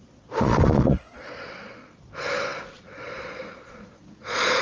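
A man yawning and breathing heavily: one short, loud, rough breath about half a second in, then a run of long, noisy breaths in and out.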